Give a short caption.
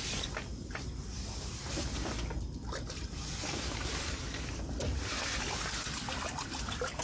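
Steady low rumble with uneven rustling and handling noise close to the microphone, and a few sharp knocks.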